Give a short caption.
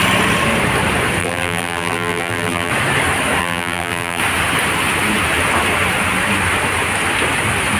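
Steady rush of heavy rain on a flooded street, with motorbikes and a minivan running through the floodwater.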